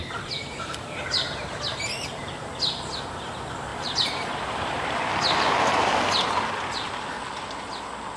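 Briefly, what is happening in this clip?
Birds calling.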